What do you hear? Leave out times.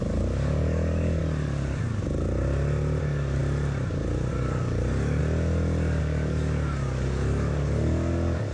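ATV engine revving up and down as the quad is ridden over rough ground, its pitch rising and falling again and again.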